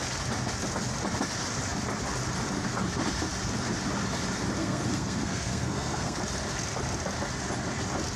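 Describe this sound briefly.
Passenger train running along the track, heard from on board: a steady, loud rumble of wheels on rails with the rattle of the carriage.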